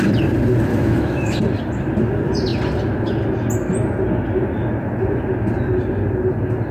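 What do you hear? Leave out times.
Wings flapping as small birds, house sparrows among them, fly on and off a ledge, with scattered short chirps. There are brief sharp taps.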